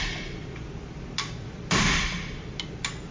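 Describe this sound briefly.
Hammer striking a hand impact driver set in a brake rotor retaining screw, each blow a sharp metallic hit that rings briefly.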